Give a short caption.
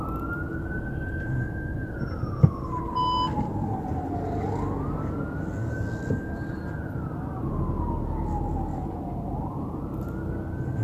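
Emergency vehicle siren wailing.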